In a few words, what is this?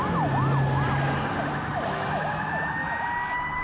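siren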